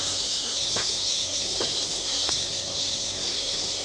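Steady high-pitched insect chorus, with three or four faint ticks spread through it.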